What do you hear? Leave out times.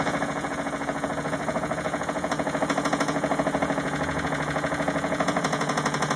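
Wilesco D16 model steam engine running steadily, a rapid even chuffing and clatter from its cylinder and flywheel over a steady low hum. It turns slowly on a very low gas flame, not yet fast enough to drive its belt-driven generator well.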